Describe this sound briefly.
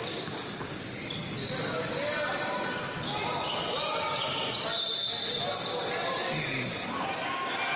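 Basketball dribbling on a hardwood gym floor during a game, with indistinct shouts and chatter from players and spectators and brief high squeaks, all echoing in a large hall.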